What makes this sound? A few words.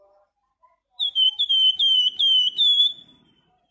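songbird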